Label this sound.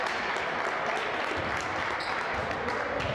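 crowd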